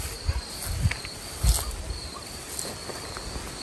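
Crickets trilling steadily at a high pitch, with a few soft low thumps in the first two seconds, the loudest a little under two seconds in.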